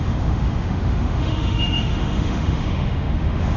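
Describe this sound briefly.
Steady road traffic noise, a low rumble of passing vehicles.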